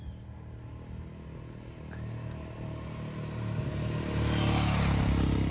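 Royal Enfield Himalayan motorcycle's single-cylinder engine running as the bike rides toward the listener, growing louder and loudest about four and a half seconds in.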